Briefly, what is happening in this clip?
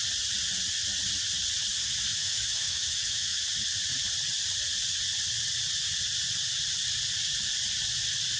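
Loud, unbroken chorus of insects: a dense, even high buzz that holds steady throughout.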